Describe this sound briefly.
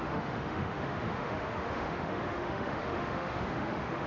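Steady noise of busy motorway traffic, cars and lorries passing, mixed with the engines of a Boeing 747-8F taxiing nearby.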